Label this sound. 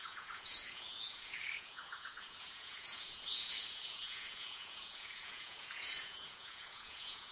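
bird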